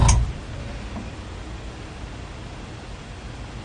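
Airbrush air compressor running with a steady hum and hiss, then cutting off with a click a fraction of a second in. After that there is only faint room tone.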